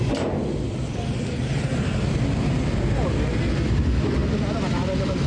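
Motorcycle engine of a motorcycle-and-sidecar tricycle running steadily, heard from inside the sidecar with road and wind noise.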